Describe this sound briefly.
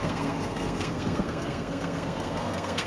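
A heavy machine engine running steadily with a low, even hum and a few sharp clicks and knocks over it.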